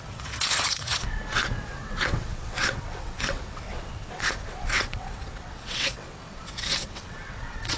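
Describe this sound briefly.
Kitchen knife cutting an onion on a wooden chopping board: a series of irregular crunching cuts, each ending in a knock of the blade on the board.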